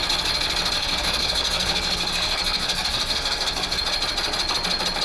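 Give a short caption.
Victor engine lathe running steadily, turning down the Eutalloy bronze-nickel weld build-up on an electric motor rotor shaft, with a fine rapid ticking over a steady hum.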